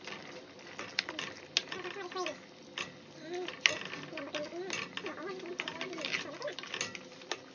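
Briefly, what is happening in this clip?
A slotted spoon stirring a thick beef-and-bean stew in a stainless steel pot, giving irregular light knocks and scrapes against the pot and wet slopping of the stew.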